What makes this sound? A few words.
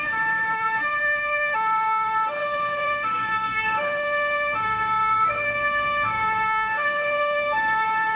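siren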